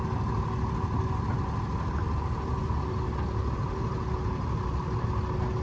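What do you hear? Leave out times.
Truck engine running steadily.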